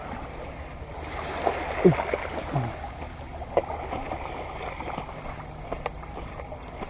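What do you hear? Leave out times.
Small waves lapping on a sandy shore.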